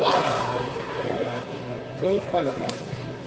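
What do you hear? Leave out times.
Woven sepak takraw ball kicked back and forth, a handful of short sharp knocks, over crowd voices and calls.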